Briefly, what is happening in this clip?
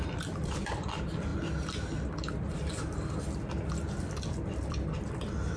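People chewing and eating rice with their hands, with scattered small clicks.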